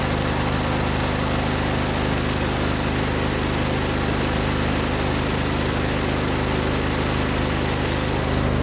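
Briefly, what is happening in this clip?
Briggs & Stratton V-twin lawn tractor engine running steadily while spray is worked around the intake to test for a vacuum leak.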